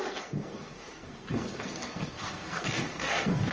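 Rustling and handling noise from a handheld camera being carried while walking, in a few short noisy bursts, the loudest near the end.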